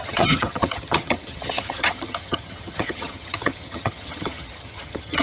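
A paper shopping bag and its ribbon handles being handled and tied, giving soft, irregular crinkles and small taps.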